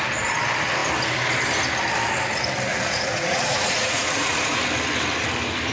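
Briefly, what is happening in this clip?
Model train running on the layout's track, a steady whirring of motor and wheels on rails with a higher squealing edge that swells and eases several times.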